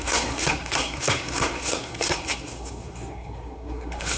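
Deck of tarot cards being shuffled by hand: a run of sharp card slaps about three a second, pausing a little past halfway, then starting again near the end.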